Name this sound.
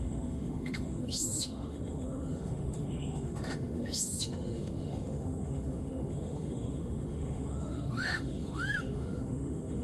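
animal calls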